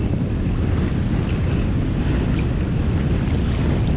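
Steady wind buffeting the microphone, a low rumble, over choppy sea with small waves splashing.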